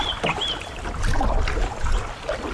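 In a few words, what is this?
kayak paddle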